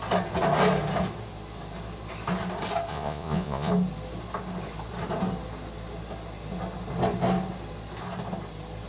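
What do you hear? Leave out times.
Volvo EC210 excavator's diesel engine running steadily as the bucket digs into rocky earth.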